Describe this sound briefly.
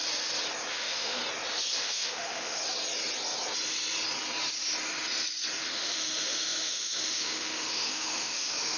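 A vacuum cleaner with a narrow crevice tool runs steadily with a constant hum and rush of air, sucking dust out of the inside of a desktop computer case.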